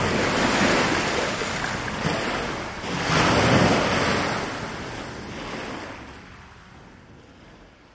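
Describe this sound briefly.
Ocean surf.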